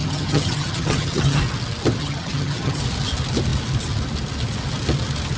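Steady low rumble of a vehicle's engine and tyres on a wet road, heard from inside the moving vehicle.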